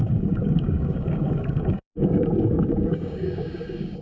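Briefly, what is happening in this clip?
Scuba diver breathing through a regulator underwater.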